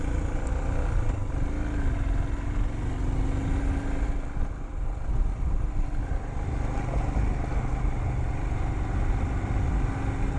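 Royal Enfield Himalayan's single-cylinder engine running steadily as the motorcycle rides along a gravel track, with a dense rumble of wheels and wind over it.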